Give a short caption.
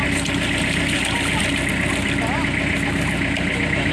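An engine running steadily at an even speed, a constant drone with a low hum that does not change.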